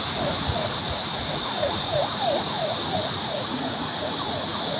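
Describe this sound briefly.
Summer cicada chorus.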